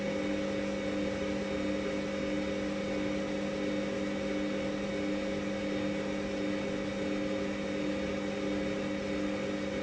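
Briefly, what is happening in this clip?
Washing machine with its drum spinning.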